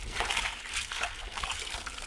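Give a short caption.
Water splashing and trickling as sprigs of mint are swished and rinsed by hand in a bowl of water, in irregular splashes.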